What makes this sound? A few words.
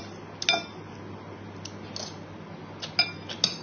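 cutlery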